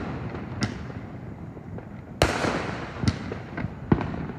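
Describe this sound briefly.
Aerial fireworks going off in quick succession.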